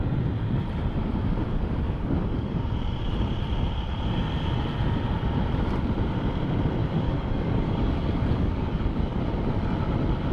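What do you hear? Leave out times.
Motorcycle being ridden on the road: engine running under a steady rush of road and wind noise, with no clear changes in engine speed.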